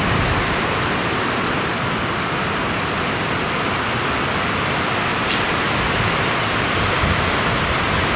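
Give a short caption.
Steady rush of wind through shoreline pines and over choppy lake water, with an uneven low rumble of gusts underneath.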